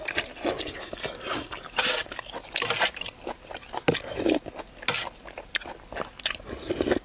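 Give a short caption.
Close-miked eating: a person biting, tearing and chewing tough chicken meat off the bone, with wet smacks and irregular crackling clicks.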